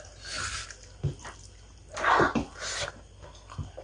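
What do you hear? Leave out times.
Close-miked chewing and mouth sounds of a person eating rice and fish by hand.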